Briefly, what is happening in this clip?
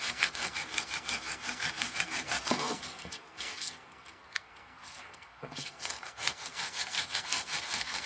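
A knife sawing back and forth through the stems and base of an artificial flower arrangement, in several runs of quick strokes with short pauses between.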